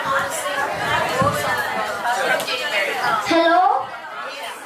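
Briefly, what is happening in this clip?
Many people talking at once in a large hall, a general party chatter with no single voice clear.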